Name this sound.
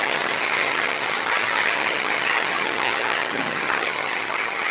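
applause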